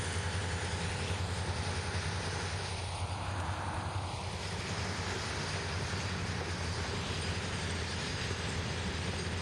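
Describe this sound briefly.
A long rake of BCNA covered freight wagons rolling slowly past, with a steady low drone and wheels clicking over the rail joints.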